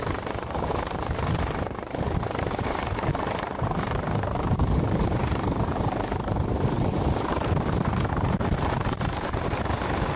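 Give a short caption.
MH-139A Grey Wolf helicopter hovering low, its twin turboshaft engines and rotor running steadily, with a thin, high steady whine over the rotor noise.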